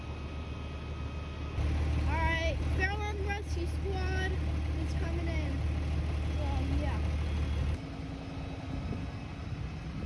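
Fire truck engine idling with a steady low rumble, louder from about one and a half seconds in until near the end, with people talking in the background.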